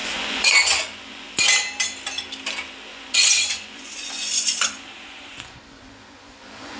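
Steel kitchen utensils and pots clinking and clattering against each other and the countertop in several short bursts, with one sharp knock about one and a half seconds in.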